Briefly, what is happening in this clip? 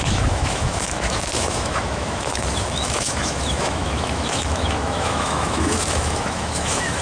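Outdoor background noise on a handheld camcorder: a steady low rumble.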